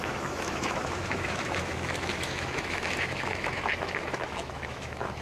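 Mercedes-Benz G350d's straight-six diesel engine running low and steady as the SUV crawls over an off-road slope, with tyres crunching and crackling over dirt and grass.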